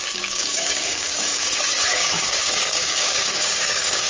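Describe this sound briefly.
Chopped vegetables and onion sizzling in hot oil in a pressure cooker, a steady frying hiss, with a spatula scraping lightly as they are stirred.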